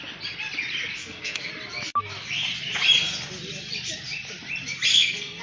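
Many small birds chirping together, a dense overlapping chatter of short high calls, with a brief break in the sound a little over one and a half seconds in.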